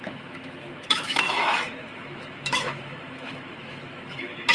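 A spoon stirring and scraping in a pan of chicken drumsticks cooking in gravy, in three separate strokes over a steady low sizzle.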